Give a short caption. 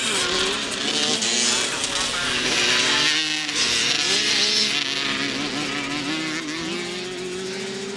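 Several small youth motocross bikes racing. Their engines rev up and down as they accelerate, shift and take the corners, and get louder as bikes pass close by.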